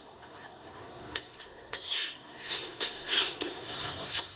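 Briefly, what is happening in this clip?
A metal spatula scraping and clacking against a frying pan as a flatbread is pressed and turned, with light sizzling from the frying.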